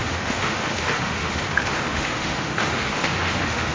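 Steady rain falling, with individual drops spattering and ticking on surfaces.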